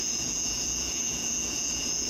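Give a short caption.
Night chorus of crickets trilling steadily at several pitches, the highest a fast pulsing trill, over a low steady background noise.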